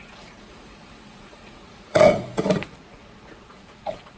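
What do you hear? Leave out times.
Water and grated cassava splashing out of a plastic pouch into a glass mixing bowl as the pouch is rinsed out.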